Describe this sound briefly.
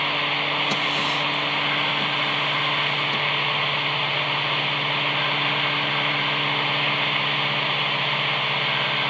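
Steady FM radio hiss with a low hum from a Motorola M-120 VHF mobile radio's speaker.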